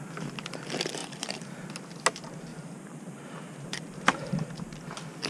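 Arborist's climbing gear (rope, rope wrench and carabiners) handled and shifting: light rustling with scattered small clicks, and two sharper clicks about two seconds apart.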